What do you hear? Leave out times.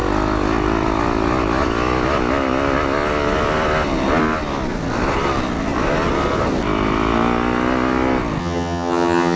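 2015 Yamaha YZ250F's single-cylinder four-stroke engine under a rider on a motocross track, revving up and falling back several times as the throttle is opened and closed.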